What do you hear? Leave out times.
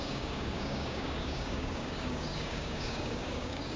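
Diesel engines of garbage trucks running as they drive past, the engine pitch rising and falling as they pull away.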